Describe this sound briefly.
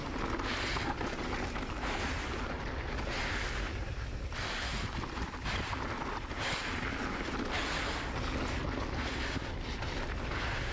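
Wind rushing over the camera microphone during a fast mountain-bike descent, with frequent short knocks and clatters as the bike goes over rough ground.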